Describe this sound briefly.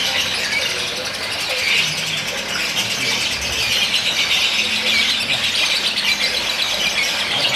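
Male koslet-mutation lovebird chattering.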